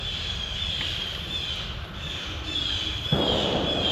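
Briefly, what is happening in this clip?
A squirrel barking.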